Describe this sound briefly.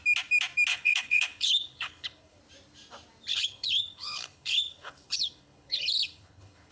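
Javan myna calling.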